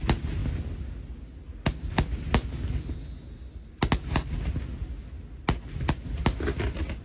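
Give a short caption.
Aerial fireworks bursting in rapid volleys.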